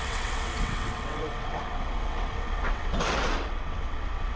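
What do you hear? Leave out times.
A steady low machine hum with several constant tones, over scattered small clicks and knocks.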